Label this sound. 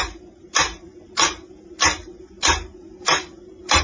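metronome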